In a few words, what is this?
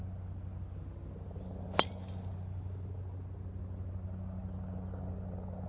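golf club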